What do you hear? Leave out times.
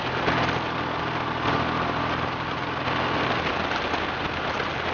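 BSA A65 Thunderbolt's 650 cc parallel-twin engine running on the road.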